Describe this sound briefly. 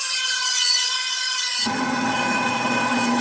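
Woodworking machine motors running with a steady whine, first a benchtop thickness planer.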